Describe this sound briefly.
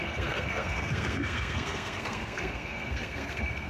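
Steady low rumble of distant machinery and vehicles across a construction site.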